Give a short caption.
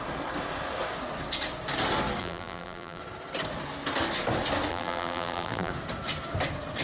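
Automated side-loader garbage truck running, with air-brake squeals and hisses and scattered metallic clanks and bangs.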